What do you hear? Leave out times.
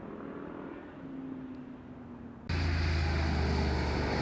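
Motorcycle engines accelerating through hairpin bends, their pitch rising and dropping again with each gear change.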